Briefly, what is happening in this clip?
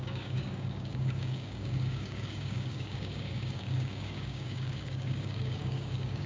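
Fried-and-ground masala paste sizzling faintly in hot oil in a nonstick kadai, scraped and stirred with a spatula.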